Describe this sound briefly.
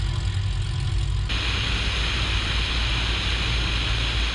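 Van's RV-7 light aircraft on landing rollout: steady engine and propeller drone over a heavy low rumble from the main gear and airflow.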